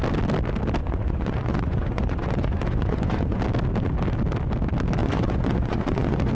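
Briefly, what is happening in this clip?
Loud wind buffeting the microphone on the open deck of a KNRM rescue boat running at high speed, over the steady drone of its engines and water rushing past the hull.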